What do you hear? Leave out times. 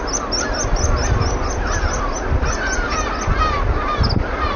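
Birds calling: short calls repeated over and over.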